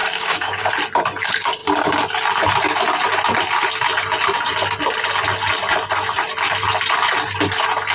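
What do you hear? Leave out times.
Wire whisk stirring a milk-and-cocoa mixture in a stainless steel saucepan: quick, irregular clicks of the wires against the pan with light liquid sloshing.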